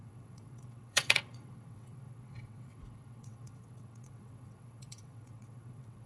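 Small metal clicks from a disassembled folding knife's handle liner and crossbar lock being handled in the fingers: a sharp cluster of clicks about a second in, then a few faint ticks.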